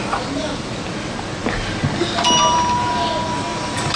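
A single toy piano note struck about halfway through, ringing steadily for a second and a half. Faint knocks of the keys come before it, and a sharper knock comes near the end.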